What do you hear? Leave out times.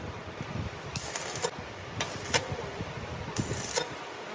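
Stick (arc) welding with a clamp-type electrode holder on small steel pipe.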